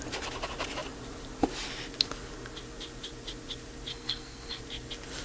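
A small foam-tipped blending tool working Distress ink onto a paper colouring page. A couple of soft taps come in the first two seconds, then from about three seconds in a quick run of faint scratchy strokes, about four a second.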